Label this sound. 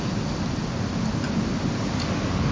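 wind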